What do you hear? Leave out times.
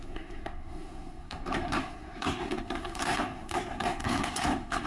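Sony TC-V715T cassette deck's transport mechanism clicking and clunking as its front-panel buttons are pressed: a run of sharp, irregular clicks.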